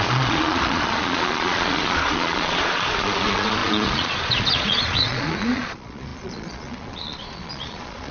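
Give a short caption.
00-scale model train rolling along garden track.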